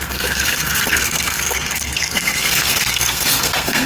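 Water poured from a plastic container into an aluminium foil tray, a faint trickle, with a few light clicks near the end.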